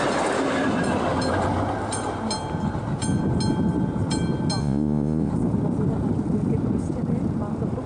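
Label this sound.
level crossing bell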